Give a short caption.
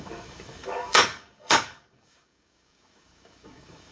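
Center punch marking drill-hole locations on a plastic refrigerator vent.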